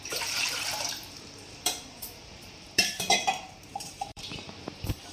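Water poured from a brass pot and metal tumbler into a steel saucepan, a splashing pour about half a second in, followed by a series of sharp metallic clinks and knocks as the metal vessels are handled and the saucepan is set down on the stove.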